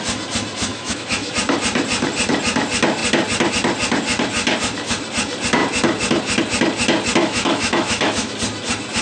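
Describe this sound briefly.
Say-Mak mechanical power hammer pounding a red-hot steel bar with rapid, evenly spaced blows, drawing it out to a taper.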